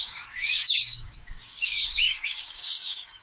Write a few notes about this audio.
Birds on trees, Belém, weekend confinement. Recorded on a zoom H5 with a HSX6 XY stereo capsule and isotope RX treatment.